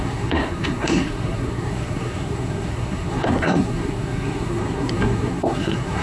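Wooden record-storage cabinet door of a Victor Victrola VV-405 being handled and swung open: a few sharp clicks and knocks, in pairs about half a second in and about three and a half seconds in, with lighter taps near the end, over a faint steady hum.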